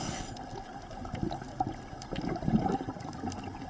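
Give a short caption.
Water noise picked up underwater on a scuba dive: continuous bubbling and gurgling over a low rumble.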